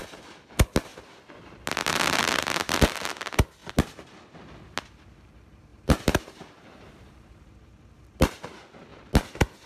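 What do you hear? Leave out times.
Maddox Double Barrel 9-shot 500 g firework cake firing.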